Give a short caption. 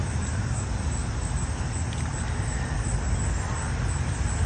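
Early-morning suburban outdoor ambience: a steady low background rumble with faint, regular insect chirping high up and a few scattered bird chirps.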